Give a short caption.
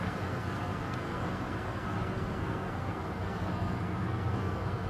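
A car's engine and tyre noise heard from inside the cabin, running steadily as the car drives along.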